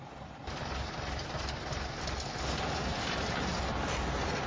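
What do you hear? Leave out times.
Tractor running with a rear-mounted Amazone E+S single-disc spreader whose spinning disc throws gritting material onto the road, a steady noisy hiss.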